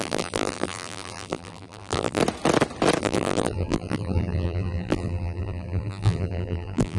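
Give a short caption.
Fireworks display: a dense, continuous barrage of bangs and crackles, thinning briefly a couple of times.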